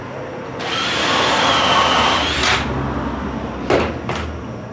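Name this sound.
cordless drill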